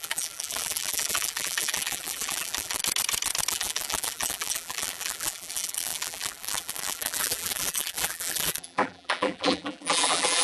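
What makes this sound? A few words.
impact wrench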